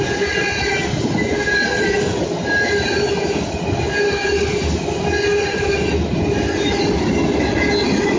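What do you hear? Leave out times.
Freight cars of a manifest train rolling past: a steady rumble of steel wheels on rail.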